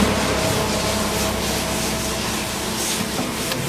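A cloth rubbing over the bare wood of a carved gụ armchair seat, a steady rustling wipe. Liquid is being wiped on to bring up the grain as a finish would.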